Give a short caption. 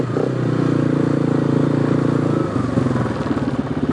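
A vehicle engine running loud and close, held at high revs.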